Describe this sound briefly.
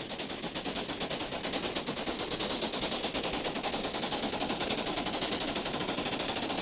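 Aster Gauge 1 live-steam model of a two-cylinder class 52 steam locomotive running close by: rapid steam exhaust beats with the clatter of its wheels and rods on the track.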